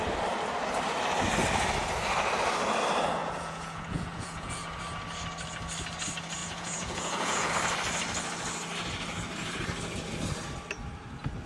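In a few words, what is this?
snow blower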